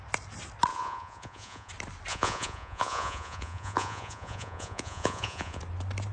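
A pickleball rally: sharp pops of paddles striking the plastic ball, about seven at uneven intervals from half a second to a second and a half apart.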